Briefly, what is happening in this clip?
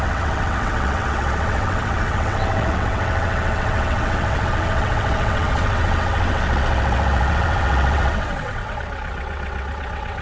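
Kioti compact tractor's diesel engine running, getting louder as the tractor drives up with its loader.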